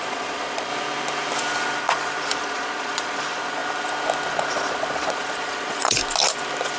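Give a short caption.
Small clicks and taps of screws and carbon-fibre drone frame parts being handled.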